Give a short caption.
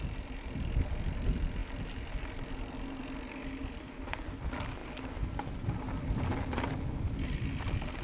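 Mountain bike rolling along at riding speed.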